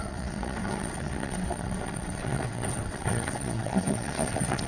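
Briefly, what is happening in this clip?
A steady high-pitched drone with a few short calls.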